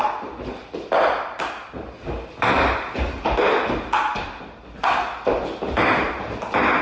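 Table tennis rally: a ping-pong ball clicking sharply off the table and paddles in a steady back-and-forth, a hit every half second to a second, each with a short ring in the room.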